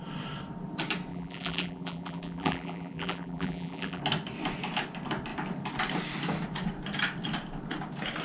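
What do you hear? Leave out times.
Screwdriver turning the mounting screws of an interior door knob.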